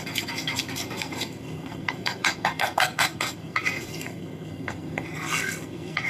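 Metal spoon stirring melted white compound chocolate in a plastic bowl, scraping and clicking against its sides. There is a quick run of sharper clicks about one and a half seconds in.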